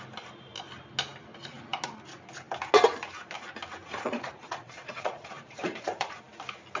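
A spoon stirring moong dal batter in its container, with irregular clinks and scrapes against the side, the loudest about two and a half seconds in.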